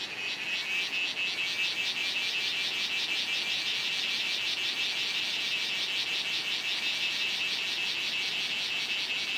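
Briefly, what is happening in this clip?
A cicada singing.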